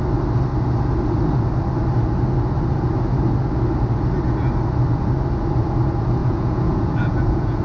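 Steady cabin noise inside a Boeing 737-400 in flight: the CFM56 turbofan engines and rushing airflow, an even roar with a strong low hum.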